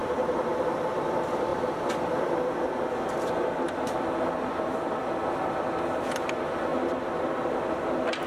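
Summit engine lathe running under power, a steady whine of its gear train with several even tones, and a few faint ticks.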